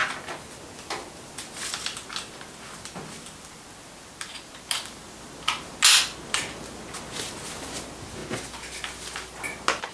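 Light clicks and ticks from a Bosch cordless jigsaw being handled, with one sharp, loud plastic snap about five and a half seconds in.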